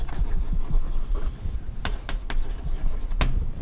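Chalk writing on a blackboard: faint scratching with several light, sharp taps as letters are formed.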